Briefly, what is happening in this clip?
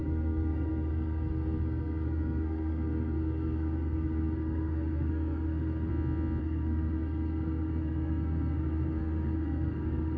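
The CFM56 turbofan engines of a Boeing 737-800 at climb power, heard from inside the cabin. A steady, loud drone with a deep hum and several held whining tones from the engines.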